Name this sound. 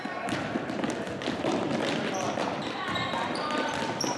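futsal game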